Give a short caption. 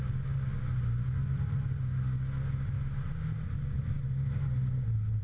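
Trabant rally car's two-stroke engine driven hard at speed, picked up by a camera on the bonnet.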